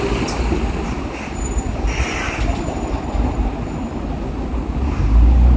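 Low, steady outdoor rumble that grows into a stronger low hum near the end, with a brief hiss about two and a half seconds in.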